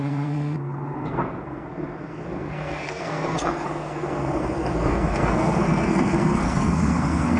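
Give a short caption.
Rally cars at speed on a gravel stage, engines revving hard with the pitch repeatedly climbing and dropping through gear changes and lifts.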